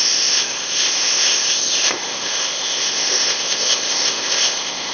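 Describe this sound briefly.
Pressurised air hissing as it leaks out around a valve fitting in the wall of a soft hyperbaric oxygen chamber, the hiss swelling and easing.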